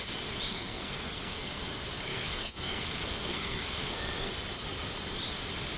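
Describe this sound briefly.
Steady high-pitched insect drone.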